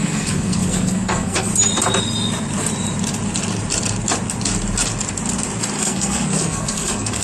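Hand screwdriver driving motherboard mounting screws into a steel computer case: scattered small clicks and scrapes of metal on metal, over a steady low hum.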